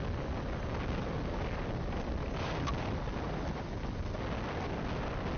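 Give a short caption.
Steady wind buffeting the microphone at downhill speed, mixed with the rolling rumble of longboard wheels on asphalt.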